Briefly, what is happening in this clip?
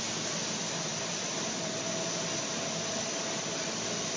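Lockheed C-130 Hercules's four turboprop engines running, loud and steady inside the cargo hold with the rear ramp open.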